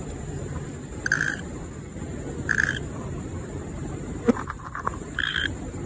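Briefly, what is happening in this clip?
Frog calling.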